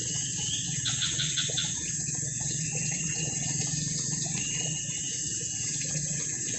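Water trickling in a shallow forest stream, over a steady high insect drone, with a few short chirps and a brief run of clicks about half a second in.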